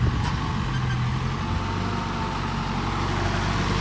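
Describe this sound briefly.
Dump truck's diesel engine (a J07C) running under load with the bed raised while tipping soil.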